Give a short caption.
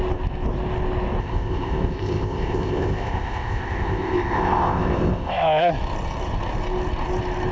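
Wind rushing over a GoPro Hero 3 camera mic on a moving road bicycle, mixed with tyre noise on tarmac.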